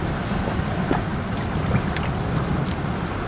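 Steady low rumble of wind and sea at the shoreline, with a few faint knocks.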